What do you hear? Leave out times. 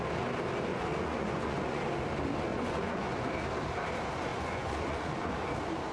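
Tram running along its track, heard from inside: steady rolling noise of steel wheels on rail with a low hum from the drive.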